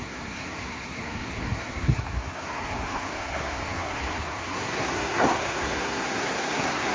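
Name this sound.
creek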